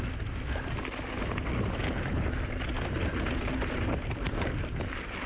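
Mountain bike descending a dirt trail at speed: wind buffeting the camera's microphone with a steady low rumble, tyres rolling over the dirt, and many quick rattles and clicks from the bike over bumps.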